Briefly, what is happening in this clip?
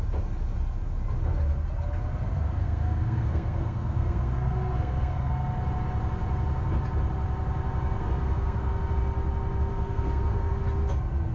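Diesel railcar KR301 (ex-Shigaraki SKR300) running, heard from inside the car.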